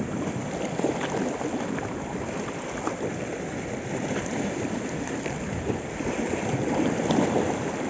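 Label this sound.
sea waves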